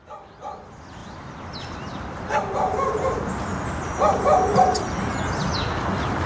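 A dog barking in a few short bursts over a steady background hiss, with birds chirping now and then. It all fades in from silence at the start.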